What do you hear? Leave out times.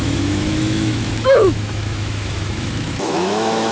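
ATV engine running and revving up and down as it rides along a rough dirt trail, its pitch rising and falling over and over.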